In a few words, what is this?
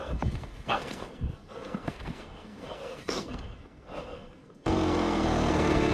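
motorcycle engine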